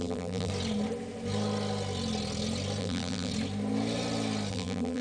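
Off-road 4x4's engine revving up and down again and again, its wheels spinning in deep mud while the truck stays stuck.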